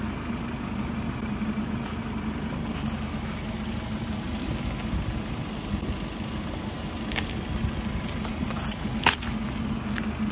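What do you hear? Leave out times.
A car engine idles steadily while its tyre rolls slowly over small objects, crushing them.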